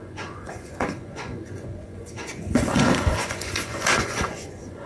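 Folded coloured-paper boats rustling and crinkling as they are handled and set down, with a few light taps and one sharper click about four seconds in.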